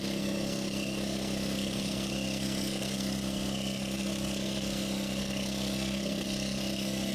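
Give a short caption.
Electric angle grinder with a flap disc running at steady speed, grinding rust and paint off steel.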